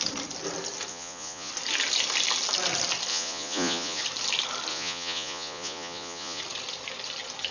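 Breaded chicken cutlets deep-frying in hot oil: a steady crackling sizzle that gets louder about one and a half seconds in.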